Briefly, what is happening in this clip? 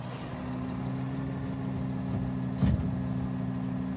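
Side-loading recycling truck's engine idling steadily, with scattered sharp knocks from recyclables and bins handled at the side hopper.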